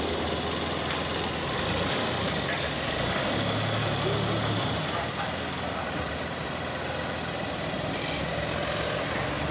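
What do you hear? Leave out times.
Sawmill running while sawing a large trembesi log: a steady mechanical drone with rumbling that swells louder and falls back several times.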